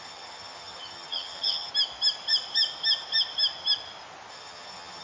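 Japanese sparrowhawk (Accipiter gularis) calling: a rapid series of about a dozen shrill, sharp notes, about three and a half a second, building in loudness and then easing, lasting about three seconds, over a steady background hiss.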